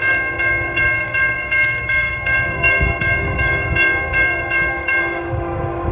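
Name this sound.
crossing bell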